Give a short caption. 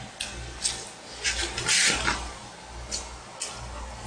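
Close-up eating sounds.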